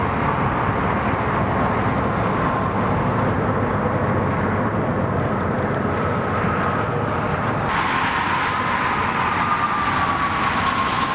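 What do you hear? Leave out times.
Steady motor-vehicle noise with a faint wavering whine running through it, like passing traffic and idling engines.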